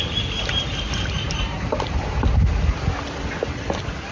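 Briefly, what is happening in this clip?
A spoon stirring a large pot of paya: faint sloshing of the broth.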